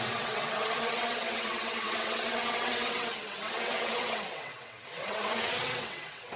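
Hubsan H501S quadcopter's brushless motors and propellers whirring at full speed during lift-off and a short hover. The pitch and level dip twice with throttle changes, then the motors wind down near the end.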